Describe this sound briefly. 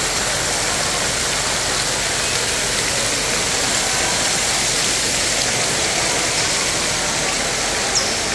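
Steady rush of splashing fountain water mixed with an indistinct murmur of voices.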